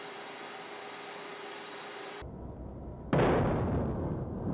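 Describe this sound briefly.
Tensile testing machine running with a steady hum as it pulls a steel reinforcing bar in tension.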